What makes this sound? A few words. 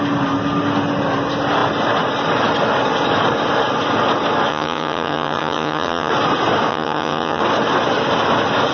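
tractor and baler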